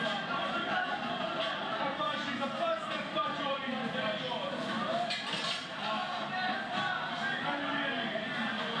Plumlovská, Bus Stop
VNITRUMILIMETRU
Its site-specific sound instalation. Sounds of energic big cities inside bus stops and phone booths in small town.
Original sound record of Roma by